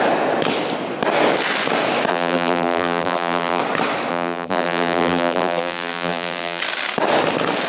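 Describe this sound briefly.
A 25-shot, 26 mm consumer fireworks battery (cake) firing, a dense run of sharp bangs as the shells launch and burst overhead.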